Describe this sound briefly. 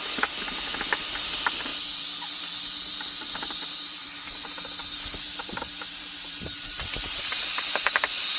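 Heat gun blowing, a steady hiss with a faint low motor hum, warming paint protection film on a car hood. Scattered small clicks and taps from handling the tool and film.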